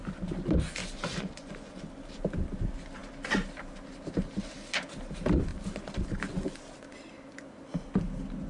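A few separate sharp knocks and clicks at irregular intervals over a faint steady hum. The loudest come about a second in and a little past halfway.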